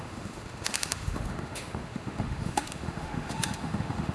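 Airsoft guns firing in a close skirmish: a quick burst of about four sharp snaps around a second in, then single shots spaced about a second apart.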